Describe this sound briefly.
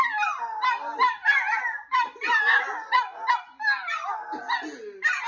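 Two Chihuahuas howling together in high, wavering howls, broken by yips and short barks.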